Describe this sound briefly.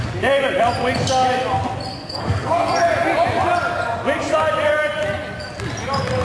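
A basketball bouncing on a hardwood gym floor, with indistinct voices of players and spectators echoing in the hall.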